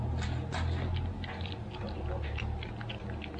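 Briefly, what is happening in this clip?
A cat crunching dry kibble, a close run of irregular sharp crunches and clicks, over a low steady rumble.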